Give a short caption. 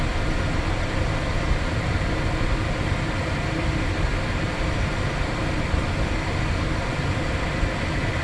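Cessna Citation Bravo's twin Pratt & Whitney PW530A turbofans running at low power while taxiing, heard from inside the cockpit: a loud steady rumble with a steady high whine on top.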